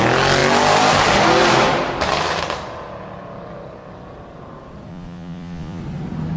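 A car accelerates hard past, its engine revving and its exhaust echoing in a road tunnel; the sound is loud for about three seconds and then drops away. Near the end a second car's engine rises as it approaches.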